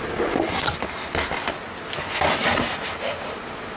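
DVD box set packaging being handled and opened: a handful of light clicks, taps and rubs of cardboard and the plastic disc tray, the loudest about two and a half seconds in.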